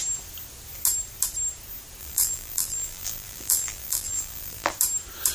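Power Wizard PW18000 fence energizer pulsing with a double click: two sharp clicks under half a second apart, repeating about every 1.3 seconds. The double click is a fault ('it shouldn't be doing that'), which the repairer puts down to problems in the circuit board.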